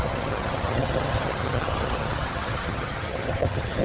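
Footsteps through grass and rustling as the tent is entered, with a dull thump about a second in and a short sharp knock near the end, over a steady background hiss.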